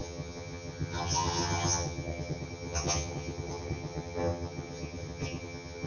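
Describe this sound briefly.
Water poured from stainless steel vessels into a saucepan of soaked sago pearls, in short pours.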